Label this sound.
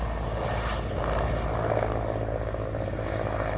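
helicopter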